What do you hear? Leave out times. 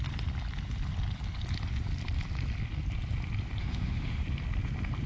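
Wood campfire crackling: many small irregular pops and snaps over a steady hiss.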